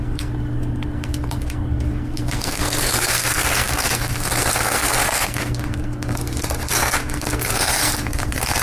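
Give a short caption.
Small plastic bags of diamond-painting drills crinkling as they are handled.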